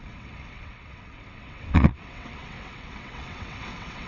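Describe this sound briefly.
Sport motorcycle pulling away and gathering speed along a road, its engine, wind and road noise swelling steadily louder as speed builds.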